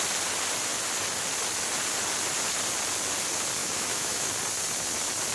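Pressure cooker whistling: a loud, steady hiss of steam venting under the weight, starting abruptly. It is one of the whistles that count the cooking of the kidney beans under pressure.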